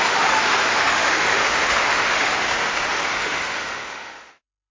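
Large audience applauding, a dense steady clatter of many hands that fades out and stops about four and a half seconds in.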